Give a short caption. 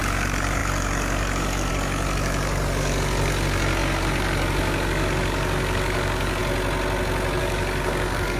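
Mahindra Yuvo 585 tractor's four-cylinder diesel engine running steadily under load while driving an 8 ft Maschio Virat rotavator that churns through the soil with its lever fully down, at full working depth.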